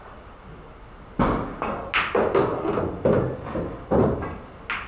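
Pool balls on a pool table: a knock about one and a half seconds in, then a run of sharp clicks and knocks of balls striking one another and the cushions, the sharpest click about two seconds in.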